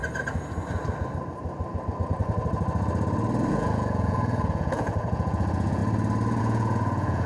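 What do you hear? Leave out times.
Single-cylinder motorcycle engine running just after a cold start, a steady low thump whose level swells and eases a few times as it warms up.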